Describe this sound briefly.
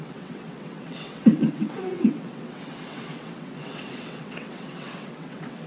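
A man tasting a mouthful of food.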